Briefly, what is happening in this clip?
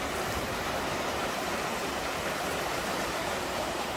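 Sea waves washing and swirling around dark volcanic shore rocks, a steady surf noise.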